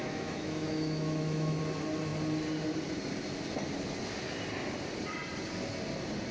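ITS-80 CNC machine running with a steady mechanical hum: a constant low tone over a rumble.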